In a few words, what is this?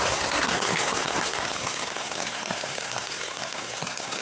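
rain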